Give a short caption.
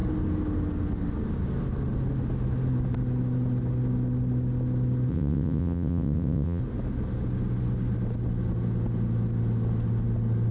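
Car engine heard from inside the cabin while driving hard on a racetrack, its note holding steady and stepping to a new pitch a few times, over constant road and tyre noise.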